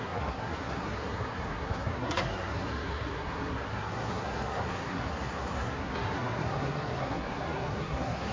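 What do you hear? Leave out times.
Steady outdoor street ambience with traffic running.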